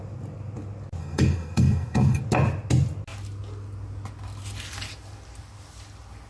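About six quick, loud knocks on a stone mortar (cobek) holding coarsely ground red chilies and shallots, followed by softer scraping as a spatula gathers the sambal around the stone bowl.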